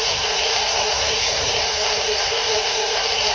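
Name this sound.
band saw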